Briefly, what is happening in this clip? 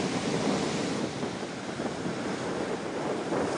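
Heavy ocean surf crashing onto a rock platform, a churning rush of white water.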